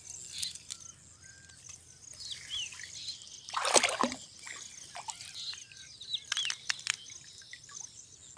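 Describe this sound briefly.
Water splashing, sloshing and trickling in irregular bursts as a gill net is hauled up out of a lake by hand, water running off the mesh.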